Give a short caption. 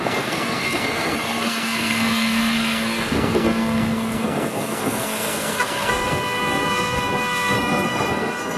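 SUV engine working hard at high revs as it climbs through deep snow, over a constant noisy hiss.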